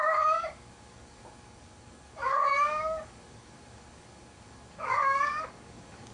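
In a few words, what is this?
cat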